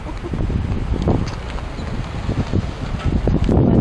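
Wind buffeting the handheld camera's microphone as a low, gusting rumble, with a few short indistinct sounds, the loudest near the end.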